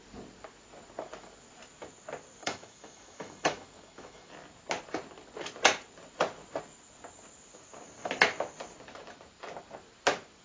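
Irregular sharp plastic clicks and knocks, about twenty, as the white plastic front grille of a Panasonic FY-20WA22 window exhaust fan is fitted and snapped onto the fan housing. A faint steady high-pitched whine runs underneath.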